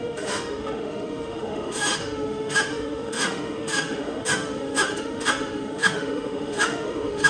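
Meat band saw running with a steady hum as bone-in goat ribs are pushed through the blade, each cut through the bone a brief rasp, coming about every half second from about two seconds in.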